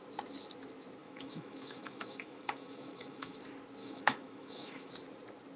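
Soft, irregular keystroke clicks from typing on a computer keyboard, over a faint steady hum.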